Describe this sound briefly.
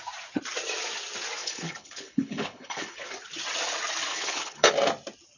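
Cookware being handled.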